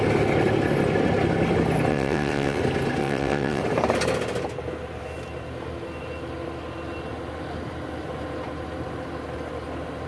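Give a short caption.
Heavy equipment engines running steadily on a job site.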